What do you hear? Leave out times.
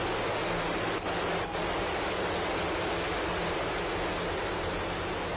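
Steady rushing static of an open aircraft radio transmission.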